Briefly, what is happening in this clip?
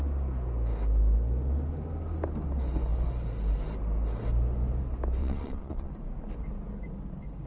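Car engine and road rumble heard from inside the cabin.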